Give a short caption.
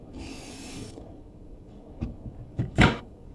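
Close-up handling noise as a wooden chair frame is turned over by hand: a few breathy hissing puffs.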